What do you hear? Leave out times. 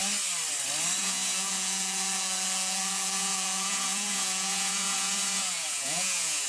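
Two-stroke gas chainsaw running at high revs as it carves into a wood stump. The engine note drops and climbs back several times as the throttle is eased off and squeezed again between cuts.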